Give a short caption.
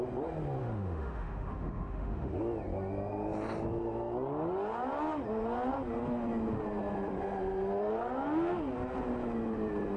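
Motorcycle engine at low speed, its pitch rising and falling again and again as the throttle is opened and closed.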